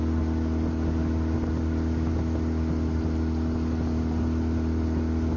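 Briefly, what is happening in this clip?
Small open motorboat's engine running steadily at cruising speed, with water rushing along the hull.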